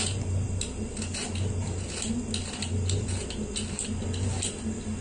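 Hand peeler scraping the tough ridged skin off a ridge gourd: a string of short, irregularly spaced scrapes and clicks over a steady low hum.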